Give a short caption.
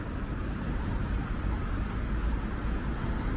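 City street ambience of traffic.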